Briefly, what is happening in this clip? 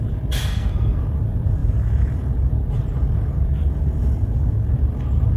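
Steady low rumble of the ferry Salamanca underway at sea, her engines and hull heard from inside a passenger deck.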